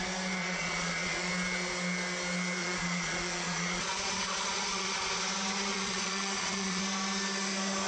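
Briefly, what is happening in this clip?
An electric power tool's motor running steadily with a constant hum and a hiss over it, most likely a sander or similar tool worked on the bench in the background.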